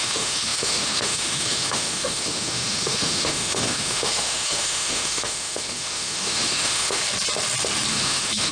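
Boiled chickpeas sizzling in hot oil and onion-tomato masala in a wok, being fried and stirred with a wooden spatula that scrapes and taps against the pan. One louder knock of the spatula comes near the end.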